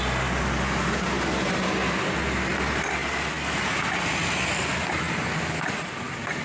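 Road traffic in the background: a motor vehicle's low engine drone that fades away about two seconds in, then a few light clicks.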